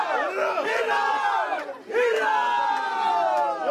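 A crowd of people cheering and shouting together in two long, drawn-out swells, the voices falling in pitch as each one ends.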